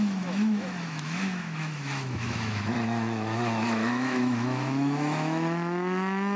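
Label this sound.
rally car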